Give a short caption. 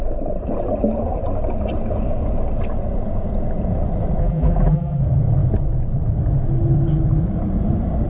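Underwater noise picked up through a camera's waterproof housing: a steady low rumble.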